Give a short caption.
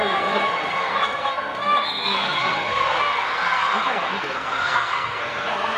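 Indoor volleyball rally: a volleyball being struck and hitting the court again and again, with players and spectators shouting and short high squeaks scattered through, echoing in a large sports hall.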